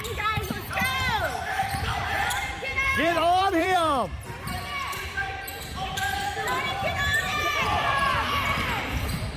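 A basketball being dribbled and bounced on a hardwood gym floor, with rising-and-falling squeals during play; the loudest squeal comes about three and a half seconds in.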